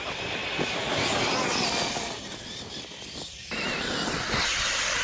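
ARRMA Talion XL RC car with a Hobbywing 2000 kV brushless motor running over dirt: a motor whine over tyre-on-dirt noise that drops away about two and a half seconds in and comes back sharply about three and a half seconds in, with a few knocks near the end as the car tumbles.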